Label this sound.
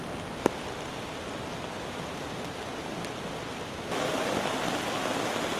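rain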